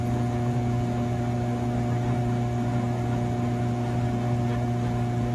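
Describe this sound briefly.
400 W mercury vapor HX autotransformer ballast humming steadily under the load of two 150 W high pressure sodium lamps run in series, a low even hum with a few higher overtones.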